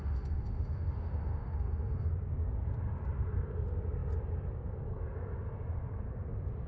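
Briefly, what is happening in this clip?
Steady low rumble of wind buffeting the microphone.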